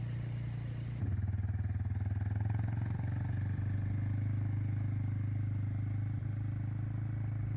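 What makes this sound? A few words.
quad bike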